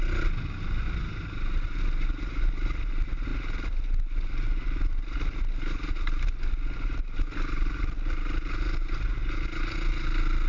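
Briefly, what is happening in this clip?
Dirt-bike engine running steadily under way, with wind buffeting the microphone.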